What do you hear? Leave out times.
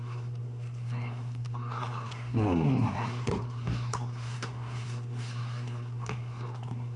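A man chewing a mouthful of pizza crust close to the microphone: small wet mouth clicks and smacks.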